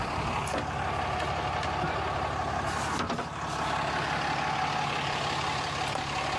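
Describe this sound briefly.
Pickup truck engine idling steadily.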